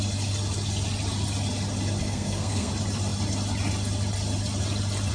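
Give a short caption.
Aquarium water circulating, with the steady low hum of its pump under an even wash of running water.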